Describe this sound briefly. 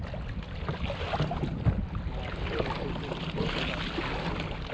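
Water rushing and splashing along the wooden hull of a sailing skiff under way, with wind buffeting the microphone and a few short knocks.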